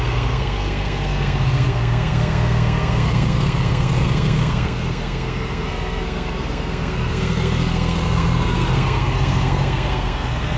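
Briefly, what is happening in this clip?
John Deere 5105 tractor's three-cylinder diesel engine labouring under load as it pulls a fully loaded soil trolley, a steady low engine note that swells a little now and then.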